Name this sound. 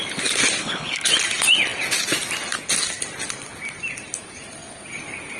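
footsteps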